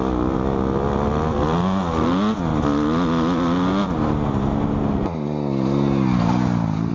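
Dirt bike engine under hard throttle, its pitch rising and falling repeatedly as it is ridden, with a sudden drop about five and a half seconds in.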